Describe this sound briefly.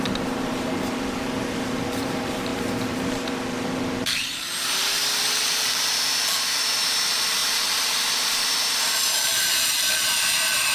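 Chicago Electric angle grinder cutting into the steel frame of a garden tractor: a steady, loud motor whine with the grinding rasp of the disc on metal.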